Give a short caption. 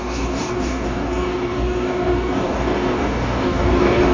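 Steady machinery hum of a ship's engine room.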